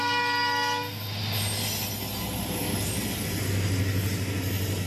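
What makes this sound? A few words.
train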